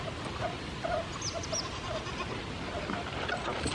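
Goat bleating: a string of short, faint calls about half a second apart.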